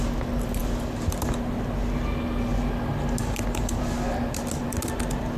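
Typing on a computer keyboard: irregular keystrokes in short runs, over a faint steady hum.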